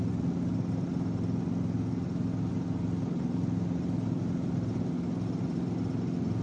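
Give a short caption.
Small Robinson piston helicopter's engine and rotors running at a steady drone, heard from inside the cockpit as it hover-taxis low over grass.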